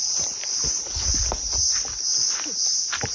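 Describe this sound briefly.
Steady, high-pitched insect chorus, with scattered footsteps and rustles in grass.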